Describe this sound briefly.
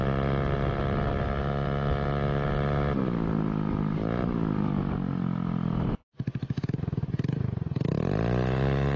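Honda Beat automatic scooter with a stock engine, revving through a CLD aftermarket racing exhaust. The revs climb, hold high and drop back several times, with a rising and falling engine note.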